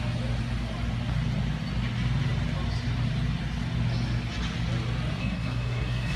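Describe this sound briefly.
A vehicle's engine idling, heard from underneath the car as a steady low hum, with a couple of light clicks.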